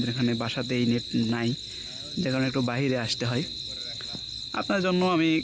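Crickets chirring in one steady, high, unbroken tone at night, under a man talking.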